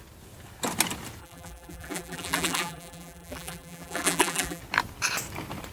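Mountain bikes rolling over dirt and gravel: faint, irregular clicking and crunching in several short spurts.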